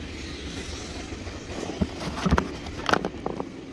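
Knocks and clatter of a camera being handled and set down, in a cluster between about two and three and a half seconds in, over a steady low rumble.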